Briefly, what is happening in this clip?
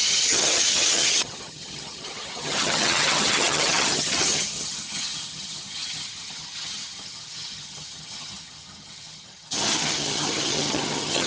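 Ty2 steam locomotive, a wartime Class 52 type, starting away with a train, with a loud hiss of steam from its open cylinder drain cocks.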